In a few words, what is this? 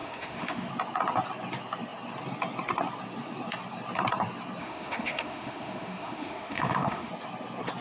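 keyboard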